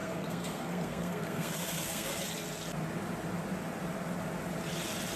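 Chopped garlic and cumin seeds frying in hot oil in a steel wok: a steady sizzling hiss.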